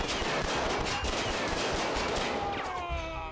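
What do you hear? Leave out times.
Rapid handgun gunfire from several guns at once, the shots running together into a continuous fusillade.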